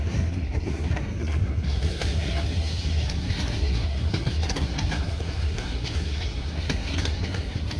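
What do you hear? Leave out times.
Freight cars rolling past with a steady wheel rumble and rapid clickety-clack over the rail joints.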